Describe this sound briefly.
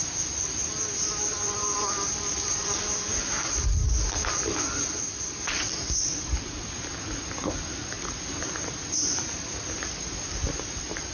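Steady, high-pitched chorus of insects chirring.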